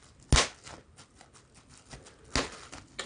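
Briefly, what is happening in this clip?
Bubble wrap being popped by hand: sharp single pops at irregular intervals, sometimes two or three close together, with plastic crinkling between them.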